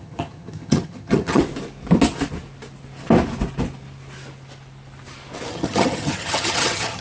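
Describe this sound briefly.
A cordless stick vacuum being unpacked by hand: cardboard box flaps and moulded pulp packaging handled, with rustling of plastic wrapping and scattered knocks, a few of them sharper thuds.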